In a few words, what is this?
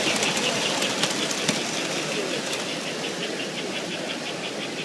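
model train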